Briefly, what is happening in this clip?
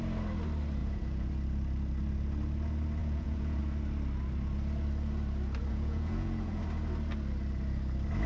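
1000cc UTV engine running under load on a rough dirt trail, heard from the cab.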